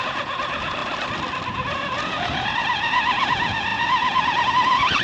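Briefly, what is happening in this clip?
Electric motor and gear drivetrain of an RC scale rock crawler whining under throttle, its pitch wavering as the tyres spin and scrabble on lichen-covered rock without gripping.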